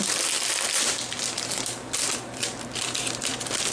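Crinkling of plastic packaging and a craft moss sheet being handled and unwrapped. It is loudest and densest in the first second, then gives way to scattered short rustles and small taps.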